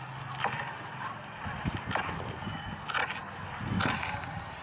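Weeds and leafy greens being chopped with a knife, four sharp chops roughly a second apart.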